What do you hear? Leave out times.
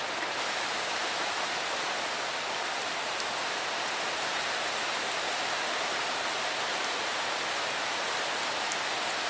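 Steady rain falling on a muddy yard and puddles, an even hiss throughout.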